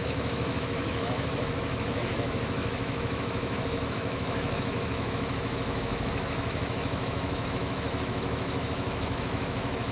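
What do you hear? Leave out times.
Heavy diesel engine idling steadily, a constant low hum with no change in speed.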